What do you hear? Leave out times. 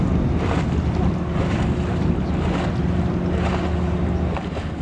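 Ferry engines droning steadily as the ship comes in to dock.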